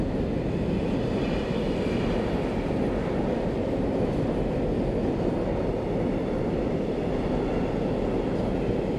Recording of trains on "Red Bridge" in Bratislava, at this location railway line leads through city forest. Passenger train, freight trains.
Bratislavský kraj, Slovensko, 25 December 2020, 21:34